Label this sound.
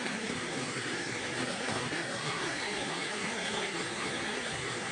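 freight train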